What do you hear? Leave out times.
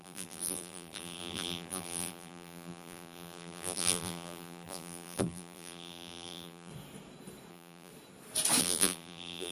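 Books being handled out of a cardboard box and set down on a table: a few scattered soft knocks and rustles of paper and cardboard.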